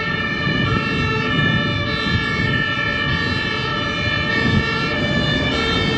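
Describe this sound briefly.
Two-tone German emergency sirens (Martinshorn) on several fire engines in convoy, sounding at once so that their high-low alternations overlap. Truck engines and tyre noise run underneath.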